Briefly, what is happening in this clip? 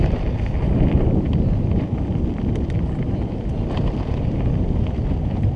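Rushing wind noise on a helmet-mounted action camera's microphone while riding a mountain bike down a dirt singletrack, a steady low rumble with scattered light clicks and rattles from the bike over the trail.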